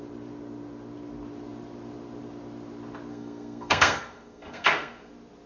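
Two loud bangs on a door about a second apart, like heavy pounding knocks, each ringing out briefly over a steady low hum; the hum drops away after the second bang.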